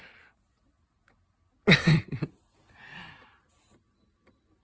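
A woman's short breathy laughs: a soft breath-laugh at the start, a louder voiced chuckle about two seconds in, and a softer breathy one a second later.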